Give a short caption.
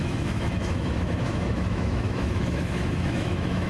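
Double-stack intermodal container cars rolling past on the rails in a steady low rumble of wheels on track.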